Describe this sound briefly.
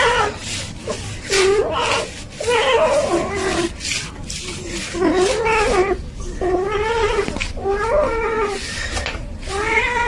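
Domestic cat caterwauling.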